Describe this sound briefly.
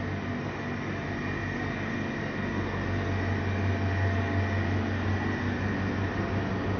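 Steady low machine hum of a convenience store's cooling equipment (refrigerated display cases, freezers and air-conditioning).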